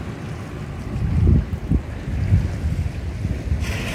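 Wind buffeting the microphone in uneven gusts, over the wash of waves on a pebble beach.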